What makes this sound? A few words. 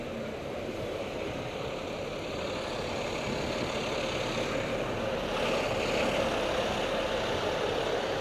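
fire truck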